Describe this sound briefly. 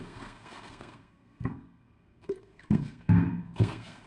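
Paper tissue rubbing and crinkling over the plastic blades of a graphics-card cooling fan as dust is wiped off. It is mostly soft.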